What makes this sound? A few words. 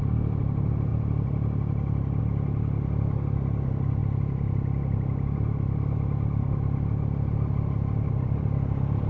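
motorcycle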